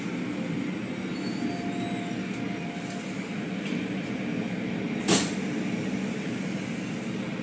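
Automatic car wash tunnel equipment running: a steady mechanical rumble of motors and water, with one short sharp sound about five seconds in, the loudest moment.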